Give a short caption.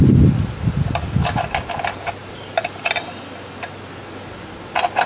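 Wooden board being handled and shifted against a tractor's side: scattered light knocks and clicks with dull low rustling of handling.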